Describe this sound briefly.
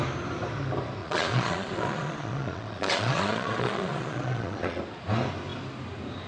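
Twin-turbo V8 of a widebody BMW 650i Gran Coupé revved again and again at low speed, each rev rising and falling in pitch, with sharp cracks from the exhaust between revs.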